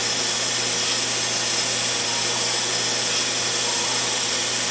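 Home-made 2x72 belt grinder running, driven by a salvaged single-phase air-compressor motor: a steady motor hum under an even hiss of the belt.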